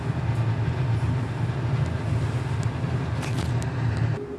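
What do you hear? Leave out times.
Steady low drone of room noise.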